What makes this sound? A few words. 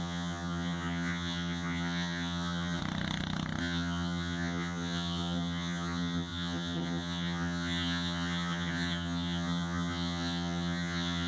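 lawn tractor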